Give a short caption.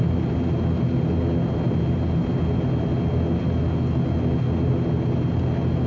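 ATR 72-600's Pratt & Whitney PW127M turboprop engines and six-blade propellers running steadily, heard from inside the cabin beside the propeller: a constant deep drone with a faint high steady whine over it.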